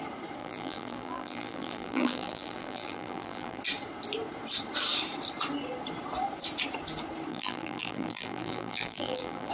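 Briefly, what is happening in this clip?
Eating by hand: fingers squishing rice and curry and mouths chewing, with many small wet clicks and smacks.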